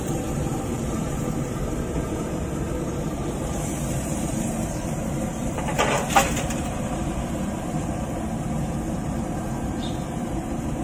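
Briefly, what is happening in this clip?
Steady low mechanical hum, with a few sharp metal clinks from the smoker's grill grates being handled.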